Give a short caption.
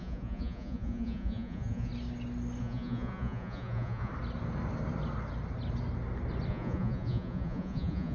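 Outdoor ambience: small birds chirping over a steady low rumble.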